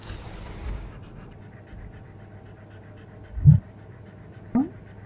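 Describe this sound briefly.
A dog panting quickly and evenly.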